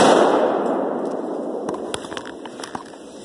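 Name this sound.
rifle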